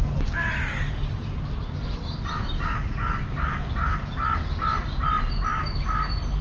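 A bird calling outdoors, a regular run of about ten short calls at two or three a second, with a fainter high call near the end over a steady low background rumble.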